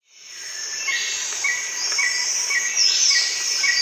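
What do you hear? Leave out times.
Outdoor nature ambience of insects and birds, fading in after a moment of silence.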